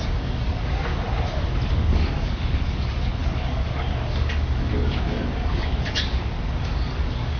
呂厝拱鋒宮, Jinsha Township - In front of the temple
Birds singing, In front of the temple
Zoom H2n MS+XY